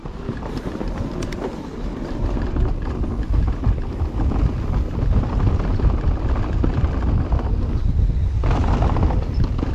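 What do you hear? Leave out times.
Wind rumbling on an action camera's microphone over the constant clatter of an enduro mountain bike rolling fast downhill on a trail: tyres on the ground and the bike rattling, steady throughout.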